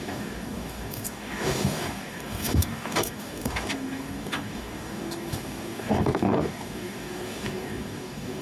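Small clicks and taps of steel tweezers handling tiny plastic model parts on a cutting mat, with a louder flurry of knocks about six seconds in.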